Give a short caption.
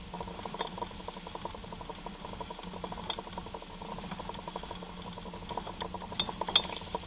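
Underwater ambience beside a boat's hull picked up by a submerged camera.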